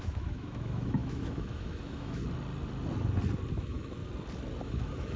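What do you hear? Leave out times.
Engine and road noise of a vehicle being ridden in: a steady low rumble.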